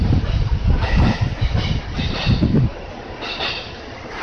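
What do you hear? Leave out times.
Electric commuter train pulling out past the platform, its wheels clicking sharply in pairs over rail joints as the cars pass, over a low running rumble.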